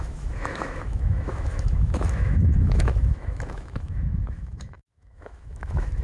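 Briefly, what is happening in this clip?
Footsteps of a hiker walking steadily on a dirt and rocky mountain trail, under a low rumble that swells at times.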